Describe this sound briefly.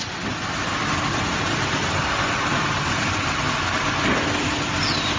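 Wide belt plywood sanding line running.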